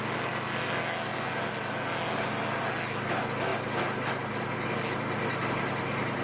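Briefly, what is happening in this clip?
Forage chopper driven by a small 6.5 hp engine, running steadily under load while green stalks are fed in and cut by its blades.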